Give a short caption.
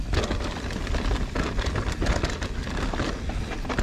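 Mountain bike descending a rough, muddy trail: tyres rolling over dirt and roots with the chain and frame rattling in quick, irregular clatters, over a constant low rumble of wind on the camera microphone.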